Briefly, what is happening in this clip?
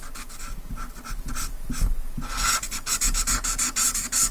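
Sharpie felt-tip marker rubbing across drawing paper in many short, repeated strokes as black ink is laid down.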